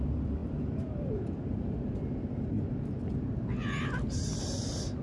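Tabby cat giving a short snarling yowl about four seconds in, then a sharp hiss: an aggressive warning aimed at a kitten.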